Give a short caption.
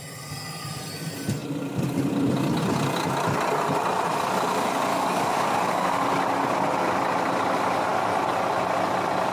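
JR Hokkaido KiHa 54 diesel railcar arriving at a station. It grows steadily louder as it approaches.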